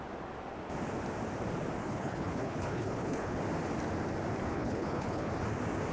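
Steady rushing of river rapids, which grows louder about half a second in, with a few faint taps.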